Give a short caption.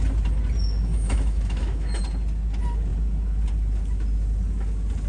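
Open-air safari truck driving along a track: a steady low engine and road rumble, with scattered creaks and rattles from the vehicle's body.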